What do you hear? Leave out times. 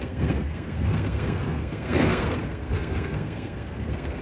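Interior of a Scania Lahti 402 city bus on the move.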